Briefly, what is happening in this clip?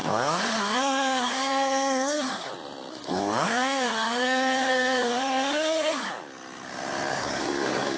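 Stihl chainsaw running at high revs in a cut through a thick trunk, its revs dipping and climbing back several times.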